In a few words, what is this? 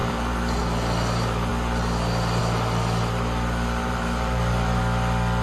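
bench grinder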